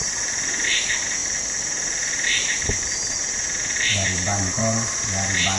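Tropical rainforest insect chorus: a steady high-pitched drone, with a shorter call repeating about every one and a half seconds. A faint, low, voice-like sound in short broken pieces comes in about three and a half seconds in.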